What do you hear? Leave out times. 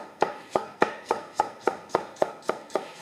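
A chef's knife slicing a fennel bulb thinly on a wooden chopping board.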